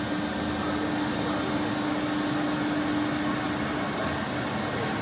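MultiCam MG series CNC router running, its head moving over the sheet: a steady rushing machine noise with a steady hum that stops about four seconds in.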